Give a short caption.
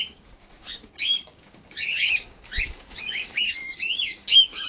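A flock of cockatiels calling in quick bursts of short chirps.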